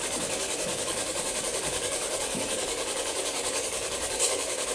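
Spirit box radio scanner sweeping through stations: a steady hiss of static that pulses evenly several times a second, with one brief crackle about four and a half seconds in.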